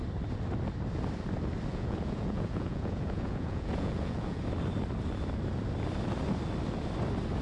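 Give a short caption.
Steady wind noise buffeting the microphone of a car-mounted camera as the car drives, with low rumble of tyres and traffic under it.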